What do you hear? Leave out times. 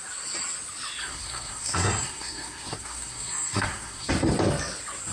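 Wooden boards knocking and clattering in several bursts.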